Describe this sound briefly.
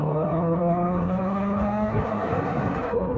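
2022 Toyota GR86's 2.4-litre flat-four through a Corsa Sport cat-back exhaust, heard at the tailpipe while driving.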